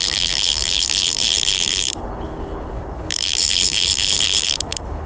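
Click-and-pawl fly reel's ratchet clicking rapidly as the spool turns with a hooked carp on the line. It comes in three runs: about two seconds, then after a pause another second and a half, then a short burst near the end.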